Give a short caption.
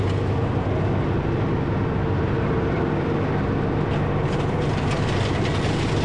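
John Deere 4066M compact tractor's diesel engine running steadily under load, driving a Fieldmaster GM180BB mulcher through gorse, with a constant low hum and a broad mechanical hiss.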